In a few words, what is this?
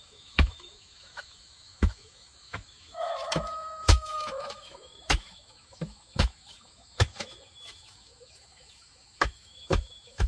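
knocking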